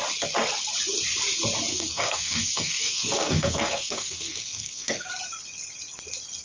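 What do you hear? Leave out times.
Wet spice paste (masala) sizzling as it fries in oil in a kadai, with a metal slotted spoon scraping and knocking against the pan as it is stirred.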